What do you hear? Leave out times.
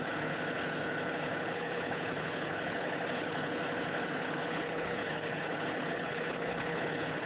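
John Deere compact tractor's diesel engine running steadily while the backhoe boom is worked through its hydraulic control levers.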